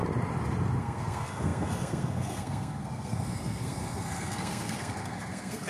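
Street traffic: a steady rumble of vehicle engines and tyres, the nearest vehicle a pickup truck towing an enclosed cargo trailer.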